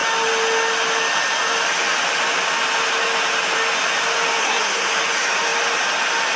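Handheld electric power tool running steadily: a constant motor whir with a faint tone that wavers in and out.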